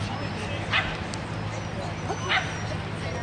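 A dog giving two short, sharp yips about a second and a half apart, over a steady low hum.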